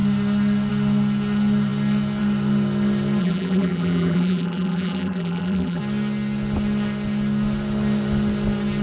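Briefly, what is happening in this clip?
Quadcopter's electric motors and propellers buzzing in flight with a steady pitch.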